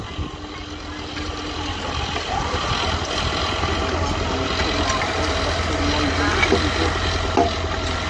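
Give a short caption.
Electric demolition hammer chiselling a concrete wall.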